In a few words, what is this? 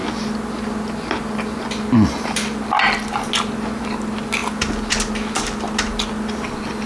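chewing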